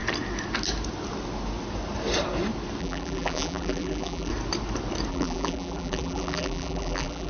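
Close-up mouth sounds of a person chewing a soft layered chocolate cream cake: small wet clicks and smacks, with one sharp click about half a second in.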